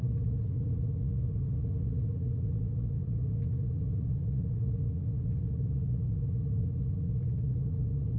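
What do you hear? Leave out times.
Toyota 1JZ VVTi straight-six engine of a swapped Nissan 240SX, heard from inside the cabin, droning at a fairly steady engine speed.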